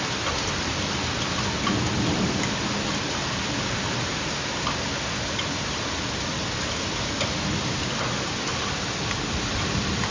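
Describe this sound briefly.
Heavy storm rain pouring down in a steady hiss, with scattered sharp ticks of drops striking nearby surfaces.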